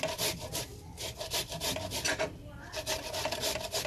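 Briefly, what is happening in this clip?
Carrots being grated by hand on a stainless steel box grater: quick, repeated rasping strokes of carrot scraping across the metal blades, with a few brief pauses.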